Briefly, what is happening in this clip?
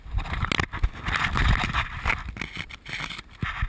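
Clothing and body scraping and rustling against rock as someone crawls through a tight cave passage, with occasional knocks of gear or limbs on the stone.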